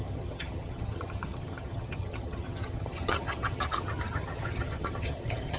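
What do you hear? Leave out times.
Gray squirrel gnawing open a nut shell with its teeth: scattered small irregular clicks and crunches as bits of shell break off. A low steady hum lies beneath.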